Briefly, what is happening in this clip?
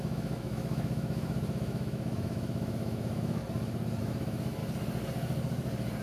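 A small engine idling steadily, with an even, pulsing low hum.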